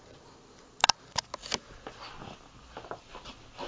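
Handling noise: a sharp click about a second in, a few lighter clicks just after, then soft rustling and faint ticks.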